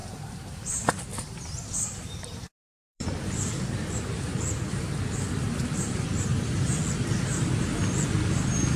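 Outdoor ambience: short, high bird chirps repeating about twice a second over a steady low rumble. A sharp click sounds about a second in, and the sound drops out briefly about two and a half seconds in.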